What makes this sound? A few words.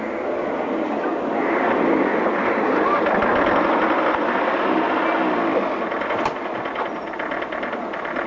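bus engine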